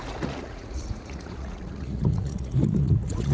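Wind buffeting the microphone over water noise around a kayak at sea, a low rumble that grows louder in the second half.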